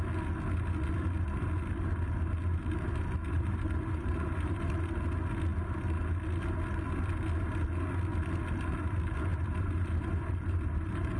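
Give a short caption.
Loud, steady low rumble of wind and road vibration picked up by a GoPro Hero 2 mounted on the seat post of a bicycle riding along a paved road.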